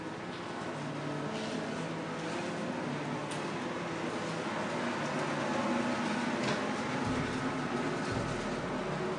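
Loud, steady background rumble with a low hum that wavers in pitch; the hotel is called very noisy.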